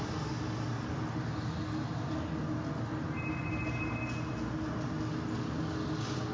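Video installation soundtrack playing through the gallery's speakers: a steady low rumble, with a brief high tone about three seconds in.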